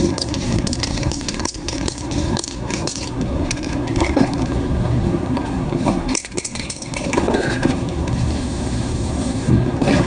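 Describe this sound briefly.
Aerosol spray can being shaken.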